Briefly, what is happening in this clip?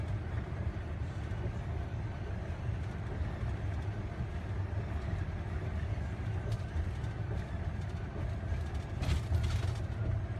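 Steady road and engine noise of a car driving, heard from inside the cabin.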